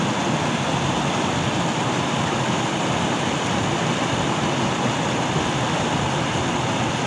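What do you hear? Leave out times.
Water gushing and churning out of a sluice gate into shallow water: a steady rushing noise that runs on without a break.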